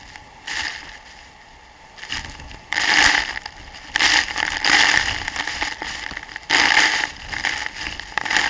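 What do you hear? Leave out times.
Rushing noise of a large waterfall's spray and wind hitting a small camera's microphone. It swells and fades in several loud gusts.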